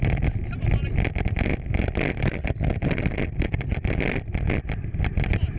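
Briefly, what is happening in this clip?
A bike being pulled along a rough trail: wind rumbling on the microphone and the bike rattling and knocking over bumps.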